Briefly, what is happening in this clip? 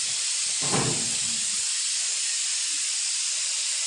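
A steady, loud hiss.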